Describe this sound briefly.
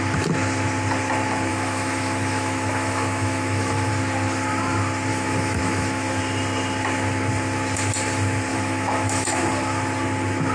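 Steady low electrical hum made of several steady tones, with a few faint scattered clicks.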